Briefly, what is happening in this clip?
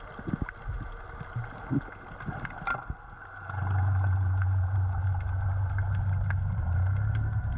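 Underwater sound picked up by a diver's camera.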